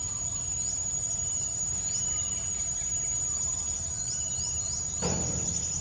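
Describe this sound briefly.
Steady high-pitched insect drone.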